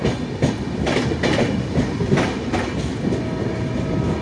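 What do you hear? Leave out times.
Eastern Railway EMU local train running at speed, heard from its open doorway: a steady rumble with clickety-clack from the wheels over rail joints.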